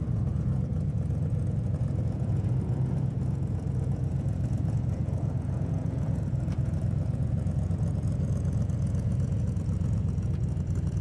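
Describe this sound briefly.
Street rod's engine idling steadily through its side-exit twin exhaust tips, a low, even rumble with no revving.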